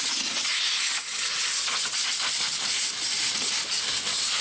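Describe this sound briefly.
Compressed-air blow gun hissing as it blows a rodent nest out of a lawnmower engine, around the governor air vane and springs. The jammed air vane was holding the throttle wide open.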